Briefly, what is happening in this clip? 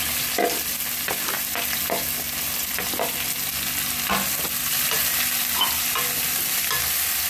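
Chopped onions sizzling in hot sesame oil in a nonstick kadai, a steady frying hiss. A wooden spoon stirs them, tapping against the pan at irregular moments.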